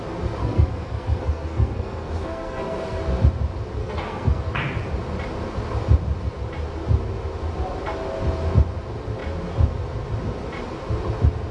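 Steady low hum of a billiards hall with a few sharp clicks, among them a cue tip striking the cue ball and carom balls knocking together during a three-cushion shot.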